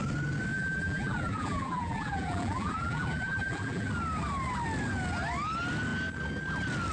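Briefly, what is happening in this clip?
A wailing siren cycling over and over: it rises quickly, holds its top pitch briefly.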